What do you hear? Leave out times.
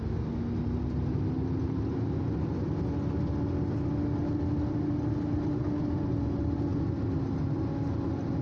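Heavy truck's diesel engine running, heard from inside the cab over low road rumble.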